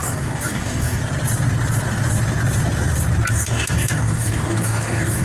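Hammer striking a metal drift set on the pinion bearing inside a truck differential housing: two sharp metallic strikes at the start and a quick group of lighter taps about three and a half seconds in. A steady low engine hum of an idling engine runs underneath.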